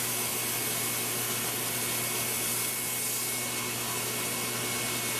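Turbine-fed paint spray gun running steadily, a constant hum under an even hiss of air as it sprays yellow rubber dip.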